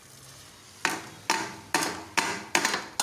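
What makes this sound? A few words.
cooking pot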